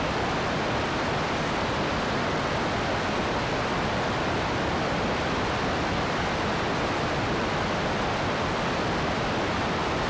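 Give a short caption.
Steady, loud rush of wind over an action camera's microphone in flight, an even hiss with no break or change.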